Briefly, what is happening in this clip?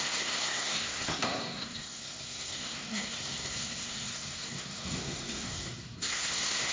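Hypertherm plasma torch on a CNC cutting table cutting metal plate: a loud, steady hiss of the plasma arc.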